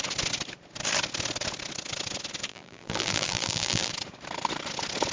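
A stain brush worked back and forth over wooden cabinet panels: rapid, scratchy brushing as a dark stain-and-poly is spread into the wood. The brushing comes in runs broken by three short, sudden gaps.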